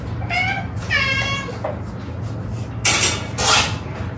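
Domestic cat meowing: a short meow, then a longer one about a second in. A little after three seconds come two short, breathy bursts of noise.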